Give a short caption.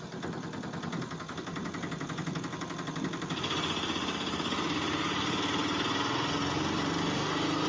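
Small engine running with a fast rattling beat, its pitch rising and falling like an auto-rickshaw engine being revved.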